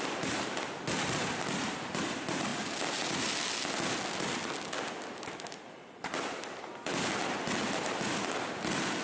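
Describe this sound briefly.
Fireworks display.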